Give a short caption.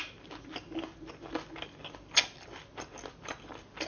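Close-miked chewing of crunchy shredded green papaya salad.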